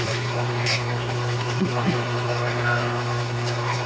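A cat meows once, short and faint, about three seconds in, over a steady low electrical hum. Two soft knocks come just before it, about two seconds in.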